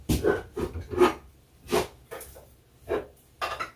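A dog making a series of short vocal sounds, about eight brief ones spaced unevenly over four seconds.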